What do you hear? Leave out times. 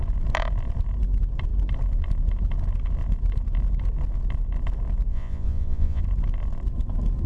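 Car driving on a dirt road, heard from inside the cabin: a steady low rumble of tyres and engine.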